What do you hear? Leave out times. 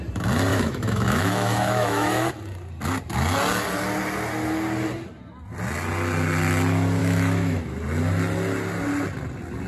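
Monster truck engine revving hard in repeated bursts, its pitch climbing and falling again and again as the truck spins and charges around the dirt arena. The sound drops away briefly a few times between bursts.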